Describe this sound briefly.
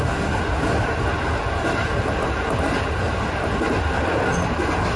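JR 205 series (600 subseries) electric commuter train running at speed, heard from the front of the train: steady rolling rumble with wheel-on-rail clatter and a steady high whine.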